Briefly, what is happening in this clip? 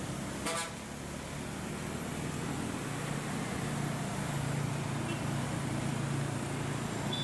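Road traffic on a hill bend: a bus engine running with a steady low drone, and several short vehicle horn toots spaced through, about five in all.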